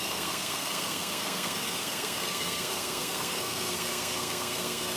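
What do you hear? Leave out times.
Band sawmill running steadily, its blade ripping a teak beam lengthwise into a squared post.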